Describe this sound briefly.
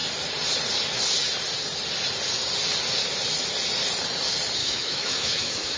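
Helicopter engine running steadily on the ground, a continuous hissing whine with no change in pitch.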